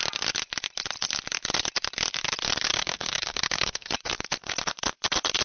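Kitchen knives chopping cooked broccoli on a hard countertop: a fast, irregular run of sharp knife strikes, several a second, that stops near the end.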